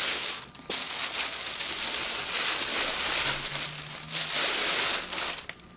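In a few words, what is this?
tissue paper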